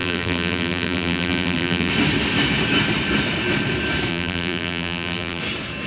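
Freight cars of a CSX manifest train, covered hoppers and then tank cars, rolling past close by: a steady rumble and hiss of steel wheels on rail. The sound fades over the last couple of seconds as the tail of the train passes.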